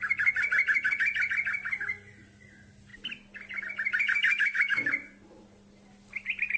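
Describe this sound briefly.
Yellow-vented bulbul singing in full voice.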